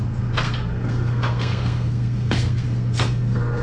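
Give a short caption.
Hotel room door and its latch being handled: five short knocks and clicks at irregular spacing over a steady low hum.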